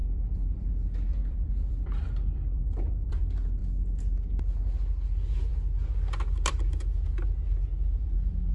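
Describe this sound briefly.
Steady low machinery hum of a ferry heard inside a passenger cabin, with scattered light clicks and knocks of handling.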